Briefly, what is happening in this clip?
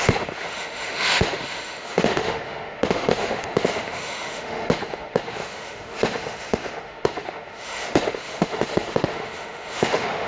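Fireworks finale: a dense, unbroken barrage of aerial fireworks launching and bursting.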